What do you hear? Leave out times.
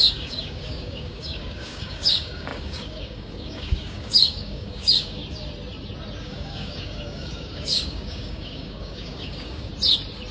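A small bird chirping.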